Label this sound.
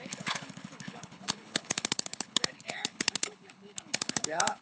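mini bike engine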